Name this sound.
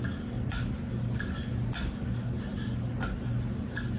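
knife sharpener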